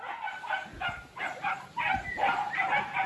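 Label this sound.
dog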